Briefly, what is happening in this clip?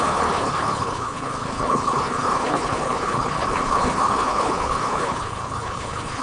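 TVS Apache RTR 200's single-cylinder engine running as the motorcycle rides slowly over a rough dirt track. The engine note shifts a few times with the throttle.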